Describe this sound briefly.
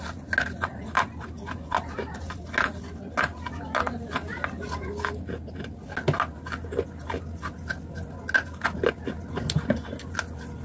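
A person biting and chewing hard chunks of baked clay, giving a dense, irregular run of sharp, dry crunches one after another.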